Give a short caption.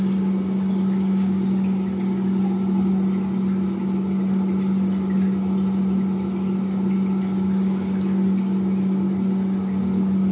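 Water pump of a hydraulic bench running steadily, a constant low hum with faint water hiss, supplying water to a Hele-Shaw flow apparatus.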